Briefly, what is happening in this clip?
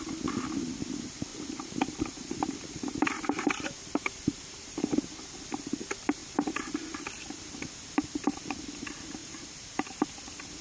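Muffled underwater sound picked up by a submerged camera: a steady low rumble with irregular sharp clicks and taps.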